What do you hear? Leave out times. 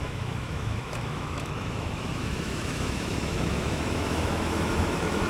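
Honda Beat scooter's single-cylinder engine running steadily at cruising speed, heard from the rider's seat along with road and traffic noise.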